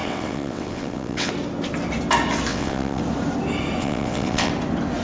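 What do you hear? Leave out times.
Scattered clicks and light knocks of leather pieces being handled and set under the presser foot of a Cowboy CB4500 leather sewing machine, over a steady low hum.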